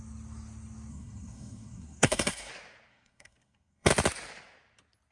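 H&K MP5 submachine gun firing on full auto: two short bursts of several rounds each, about two seconds apart, each trailing off in a brief echo.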